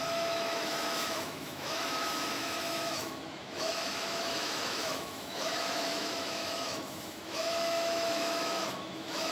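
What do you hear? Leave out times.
Large-format inkjet banner printer running.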